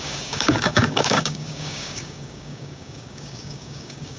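Clear plastic bags of small lift-kit parts crinkling and the parts clicking together as they are handled. A quick run of rustles and sharp clicks comes in the first second and a half, then only faint rustling.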